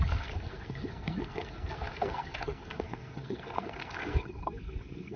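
Shallow stream water splashing as a person in it rubs and washes her legs: light, irregular splashes and trickling over the flow of the stream.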